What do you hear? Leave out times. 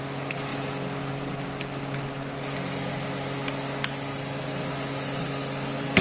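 Steady mechanical hum from shop equipment such as a fan.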